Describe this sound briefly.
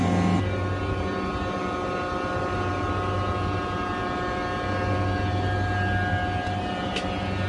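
York variable-speed-drive air-cooled screw chiller running: a steady machine hum, strongest low down.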